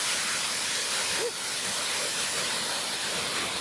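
Whitewater rapid on a river, the water rushing as a steady hiss, with a slight dip in level about one and a half seconds in.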